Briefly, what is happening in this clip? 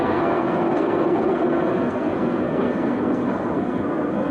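Double-stack intermodal freight train running away into the distance.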